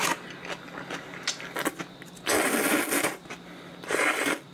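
Spicy mixed noodles (bibim-myeon) slurped in through the lips: a short slurp at the start, then two long, loud slurps about two and a half and four seconds in, with small mouth clicks between.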